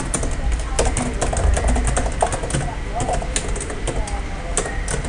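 Computer keyboard typing: a run of irregular, quick keystroke clicks as code is typed.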